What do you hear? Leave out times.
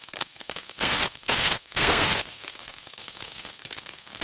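Corded electric drill boring holes through the steel top of a propane cylinder around its valve. It runs in many short stop-start bursts, with a couple of longer runs.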